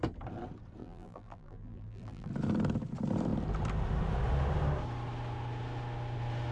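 A few knocks of gear being handled, then a boat's motor under way with a louder rushing noise in the middle, settling into a steady, even hum for the last couple of seconds.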